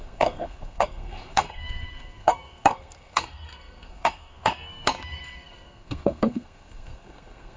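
Hammer striking a steel punch held on the flywheel hub of a STIHL 028 AVS chainsaw, about nine sharp metallic blows with a ringing note between them, then a couple of duller knocks. It is the tapping used to free the flywheel from the crankshaft once its nut is off.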